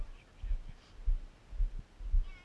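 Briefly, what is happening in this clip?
Footsteps on a wooden boardwalk.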